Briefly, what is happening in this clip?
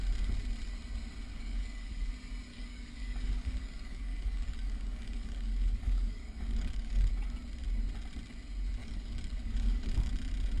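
Off-road 4x4's engine running as it drives over a rough dirt track, with a constant low rumble and short knocks and rattles from the bumps.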